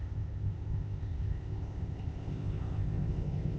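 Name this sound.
vehicle engine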